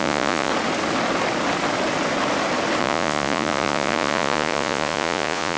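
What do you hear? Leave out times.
Heavy rain falling on a backpacking tent's fabric, heard from inside the tent.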